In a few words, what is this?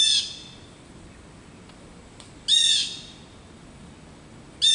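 blue jay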